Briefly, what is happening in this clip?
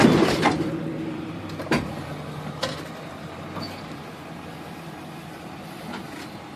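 Tow truck engine running steadily, with several loud bursts of rattling and knocking noise.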